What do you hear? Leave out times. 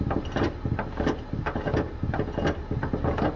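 Steady low rumble of an idling truck engine.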